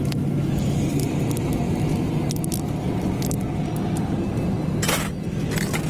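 Small clinks and squishy handling noises of a plastic bottle and metal parts over a steady low machine hum. The sound drops out for a moment near the end.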